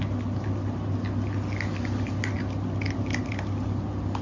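Puppy chewing a treat eaten from a hand: small crunchy clicks scattered through, thickest in the middle, over a steady low hum.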